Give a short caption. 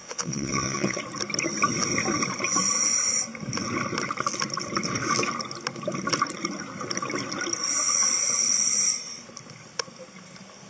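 Scuba diver breathing through a regulator, heard through the camera's underwater housing: a short hiss on each inhale.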